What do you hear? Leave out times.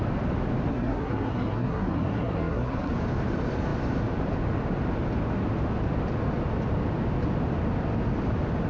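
Tractor engine running steadily under load as it pulls a John Deere round baler through hay, heard from inside the closed cab as an even drone.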